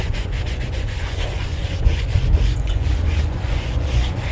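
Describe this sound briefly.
A cloth rag rubbed hard back and forth over the scratched wood of an old door, in quick repeated strokes, over a steady low rumble.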